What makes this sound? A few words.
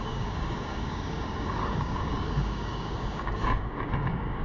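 spray gun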